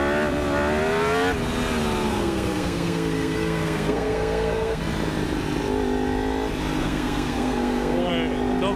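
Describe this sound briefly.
2018 Yamaha R1's crossplane inline-four engine running under way.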